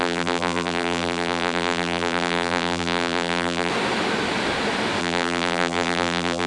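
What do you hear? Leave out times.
Steady, even rushing noise inside an Airbus A320 cockpit as the airliner taxis slowly in to the gate.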